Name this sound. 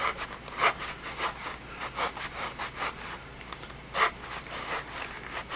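foam scraping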